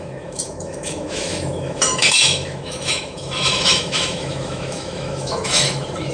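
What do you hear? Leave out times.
A metal spoon scraping and knocking against a steel bowl and the frying pan as mashed potato is emptied into the pan, in irregular clinks and scrapes.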